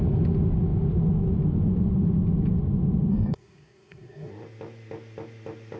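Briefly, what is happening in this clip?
A turbocharged four-cylinder car engine heard from inside the cabin, loud and rumbly, its revs rising and holding as it stages at the line.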